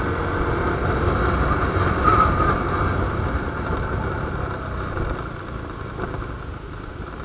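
Honda Wave 125 underbone motorcycle's small single-cylinder four-stroke engine running as it rides along, with a steady low rumble that grows quieter over the last few seconds.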